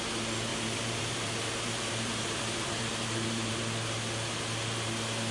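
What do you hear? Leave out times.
New York City subway train at an underground station: a steady electrical hum from a train standing at the platform.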